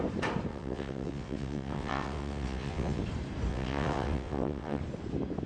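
Freight train wagons loaded with logs rolling past, wheels rumbling on the rails with frequent irregular metallic knocks and clanks.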